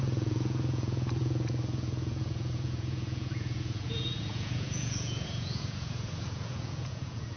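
A motor vehicle engine running with a steady low hum, slowly fading away, with a few short bird chirps around the middle.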